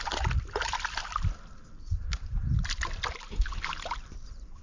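Shallow stream water splashing and sloshing in irregular bursts as a small brook trout on a tenkara line is drawn in and scooped into a landing net.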